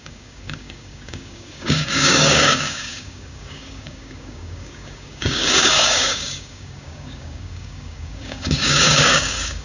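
Cotton embroidery thread drawn through 14-count stamped cross-stitch fabric, three times, each pull a short tick as the needle goes through followed by about a second of rasping as the thread slides after it.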